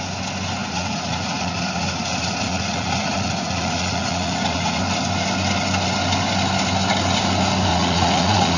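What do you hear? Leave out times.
A Kubota combine harvester runs steadily while cutting rice, its engine hum joined by the whir of the cutter and threshing machinery. It grows steadily louder as the machine draws near.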